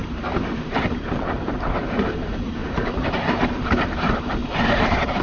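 Mountain bike descending steep, loose dirt: tyres sliding and crunching over loose soil with a constant rattling of the bike, and a hissing rush of noise that swells about four and a half seconds in.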